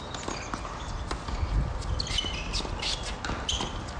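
Tennis rally on a hard court: a few sharp knocks of the ball being struck and bouncing, with players' footsteps and shoe scuffs in between.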